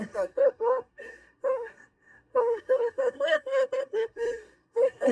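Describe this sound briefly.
A person laughing hard and high-pitched, in fast runs of breathy "ha" pulses with short breaks for breath.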